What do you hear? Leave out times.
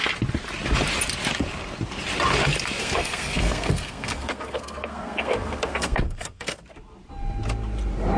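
Clicks and knocks of handling inside a parked car.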